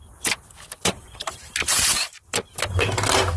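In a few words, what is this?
engine parts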